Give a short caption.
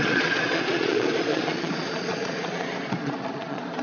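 OO-gauge model train running past on the layout.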